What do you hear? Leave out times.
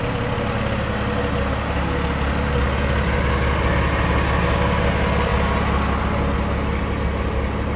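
Porsche Boxster 2.7's flat-six engine idling steadily.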